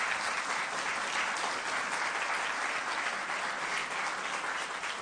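Audience applauding, starting at once and holding steady.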